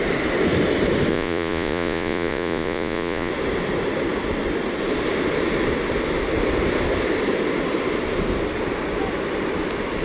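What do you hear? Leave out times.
Steady surf washing onto a sandy beach, mixed with wind on the microphone.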